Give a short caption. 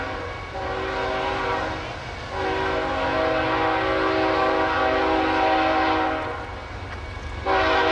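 BNSF freight locomotive's multi-note air horn sounding a series of long blasts, the last one short, as the train approaches.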